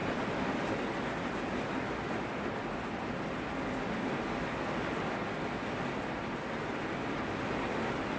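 Heavy rain heard from inside a car: a steady, even hiss with no breaks.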